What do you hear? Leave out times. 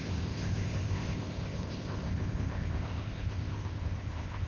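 Coal hopper cars of a CSX freight train rolling past: steel wheels running on the rail with a steady, low-heavy rolling noise.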